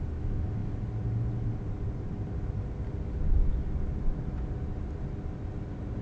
Lądowisko przy USK we Wrocławiu, Borowska, Wrocław, Polska - Covid-19 Pandemia
Uniwersytecki Szpital Kliniczny im. Jana Mikulicza-Radeckiego we Wrocławiu
12 April, ~15:00